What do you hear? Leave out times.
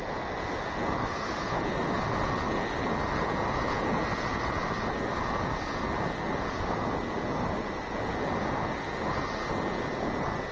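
Onboard sound of a Robbe Cessna Cardinal radio-controlled model airplane in flight: its motor and propeller run with a steady high whine over a heavy rush of wind on the camera microphone.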